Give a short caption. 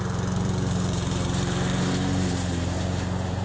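Cub Cadet 190cc self-propelled walk-behind lawn mower's single-cylinder engine running steadily while mowing tall grass and weeds, its loudness rising and falling slightly as it moves.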